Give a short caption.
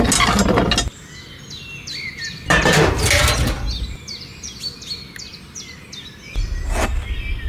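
Small birds chirping, over rustling handling noise and a few sharp clicks as the small plastic parts of a toy hand pump are fitted and set into place.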